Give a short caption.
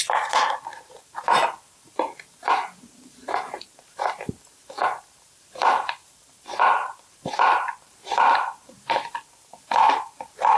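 Large kitchen knife chopping Joghurette chocolate bars on a cutting board.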